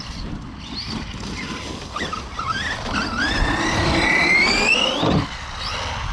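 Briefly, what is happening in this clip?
Brushless motor of an electric RC truck whining under throttle.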